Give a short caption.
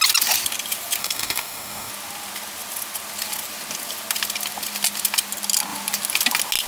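Scattered light metallic clicks and clinks of hand tools and engine parts as pistons and connecting rods are fitted into a BMW M54 engine block.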